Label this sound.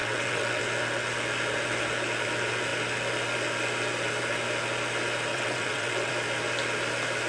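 hum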